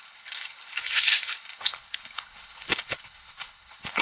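A small hard object on the fly-tying bench set down or dropped with a sharp clink about a second in, followed by a few faint clicks.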